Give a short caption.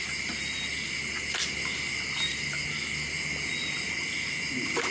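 Steady chorus of night insects, crickets shrilling without a break.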